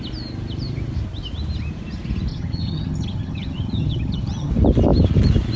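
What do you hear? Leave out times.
Many birds chirping in quick, short, sweeping calls.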